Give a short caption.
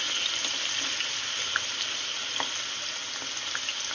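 Freshly added sliced onion frying in hot ghee in a wok.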